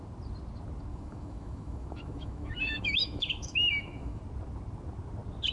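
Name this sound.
songbird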